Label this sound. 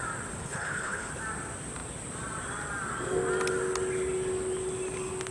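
crow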